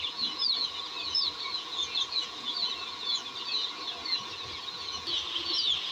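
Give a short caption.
A flock of young chickens peeping all at once: many short, high, falling chirps overlapping without a break. A faint steady hum runs underneath.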